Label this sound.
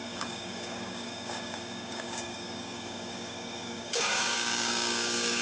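condensing unit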